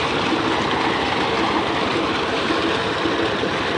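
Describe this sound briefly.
Water gushing steadily from a tubewell's outlet pipe into a concrete tank, a constant rushing splash.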